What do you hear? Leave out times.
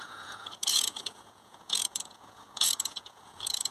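Hand ratchet on a spark-plug socket clicking in several short bursts as new spark plugs are given their final snug tightening after being run in by hand.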